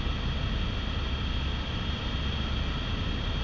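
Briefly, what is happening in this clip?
Cabin noise of an Airbus H125 (AS350) single-turbine helicopter in cruise flight: a steady high turbine whine over the low rumble of the main rotor, unchanging throughout.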